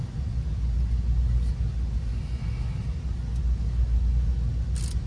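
Steady low background rumble, with a single sharp metallic click near the end as a universal oil filter wrench on a ratchet is worked onto the oil filter.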